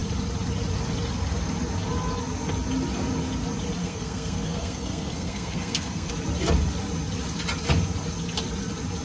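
Papad (popor) deep-frying in hot oil in an iron kadai, a steady sizzle over a steady low rumble. In the second half, several sharp clinks of the perforated metal skimmer against the pan.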